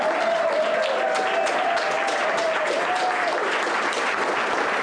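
Audience applauding steadily, with voices heard over the clapping during the first few seconds.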